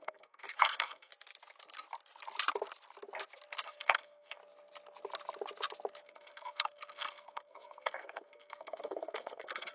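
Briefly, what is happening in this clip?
Irregular clicks, taps and scrapes of hand work on a metal window-screen frame on a wooden workbench: a spline roller pressing the spline and new screen mesh into the frame's channel, with a few longer rubbing passes along the edge.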